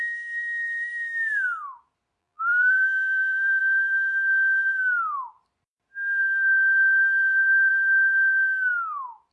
Sound effects > Human sounds and actions
Sustained whistling. The first one resonates as if there were a wide-open space all around. * No background noise. * No reverb nor echo. * Clean sound, close range. Recorded with Iphone or Thomann micro t.bone SC 420.